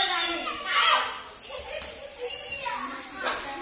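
Children's voices calling out and shouting in play during a hand game, loudest right at the start and again about a second in.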